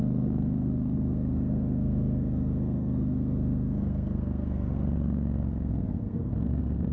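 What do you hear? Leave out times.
Triumph Scrambler 1200 XC's 1200 cc parallel-twin engine running steadily while the motorcycle cruises.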